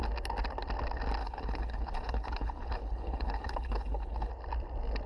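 Mountain bike ridden over a bumpy grass track, heard through a bike-mounted action camera: a steady low wind rumble on the microphone with frequent small rattles and knocks from the bike shaking over the ground.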